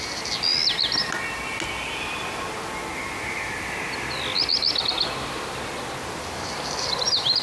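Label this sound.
bird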